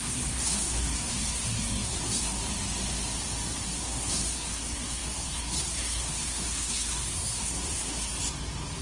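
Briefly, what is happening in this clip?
Gravity-feed air spray gun spraying gray primer onto a steel truck bed: a continuous hiss of compressed air and paint mist that swells and eases irregularly as the trigger is worked, over a steady low hum.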